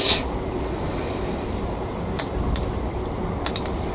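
A short rushing scrape or rustle right at the start, then light clicks and ticks of a hobby knife and a small plastic model part being handled: two single clicks, then three quick ticks together near the end.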